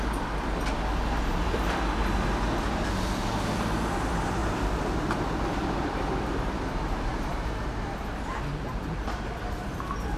pedestrian crossing, near river, Gion, Kyoto - crossings sonority
6 November 2014, ~10:00